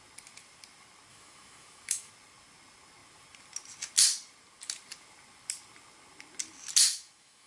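Sharp clicks and snaps of a spring-loaded automatic wire stripper's metal jaws and mechanism as its handles are squeezed and released. The two loudest snaps come about four and seven seconds in, with lighter ticks between.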